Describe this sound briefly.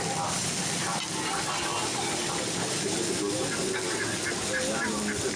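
Masala-coated whole fish sizzling in oil on a large flat iron tawa, with a metal spatula scraping and clicking against the pan as the fish are turned.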